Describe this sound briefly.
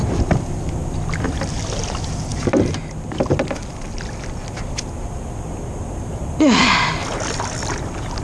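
A hooked red drum thrashing at the surface beside a kayak.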